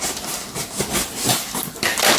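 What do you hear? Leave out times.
Packing tape on a cardboard box being cut with scissors and pulled open by hand: scattered scratching and crinkling.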